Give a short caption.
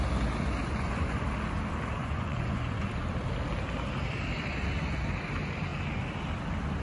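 Road traffic on a suburban street.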